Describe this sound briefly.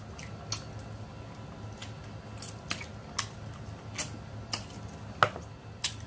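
Close-up eating sounds.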